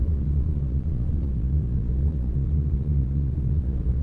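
Wind buffeting the camera microphone: a steady, fluttering low rumble.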